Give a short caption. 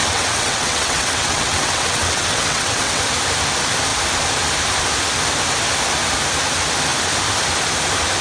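Waterfall pouring down a rock face into a pool: a steady, even rush of falling and splashing water.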